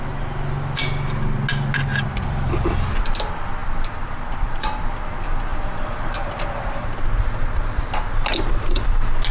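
Scattered light clicks and ticks of hands and pliers working small hose clamps and rubber vacuum hoses off a boost control solenoid in an engine bay, over a steady low rumble.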